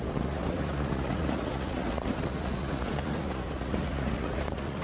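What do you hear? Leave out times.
Many fireworks going off at once: a dense, unbroken barrage of overlapping bangs and crackles.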